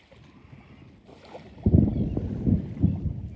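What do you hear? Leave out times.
Wind buffeting the microphone in a low, uneven rumble.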